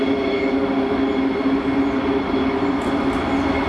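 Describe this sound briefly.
F-15E Strike Eagle's twin turbofan engines at taxi power.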